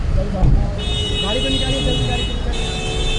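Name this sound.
car horn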